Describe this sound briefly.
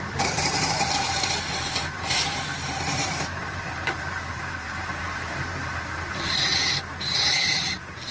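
Wood lathe running with a steady hum while a flat chisel scrapes the spinning wooden blank, a hissing, rasping cut that pauses several times.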